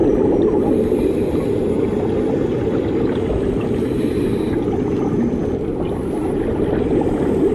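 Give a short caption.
Swimming pool ambience heard from under the water: a steady, muffled low wash of water noise, with little treble.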